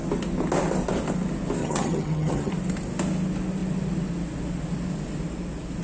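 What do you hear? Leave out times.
Steady low mechanical hum, with a few light clicks and taps as the multimeter's test leads are handled.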